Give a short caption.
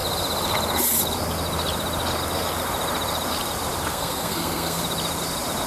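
Outdoor ambience: a high, rapidly pulsing insect trill that breaks off and resumes, over a steady low hum of wind.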